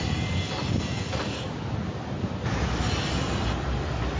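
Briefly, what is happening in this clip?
Outdoor street noise: a steady low rumble with hiss, typical of passing traffic.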